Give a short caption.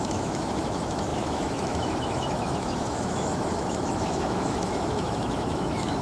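Distant Boeing 787-9 Dreamliner on approach.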